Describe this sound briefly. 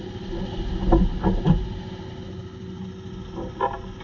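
Motorcycle engine running at a steady speed.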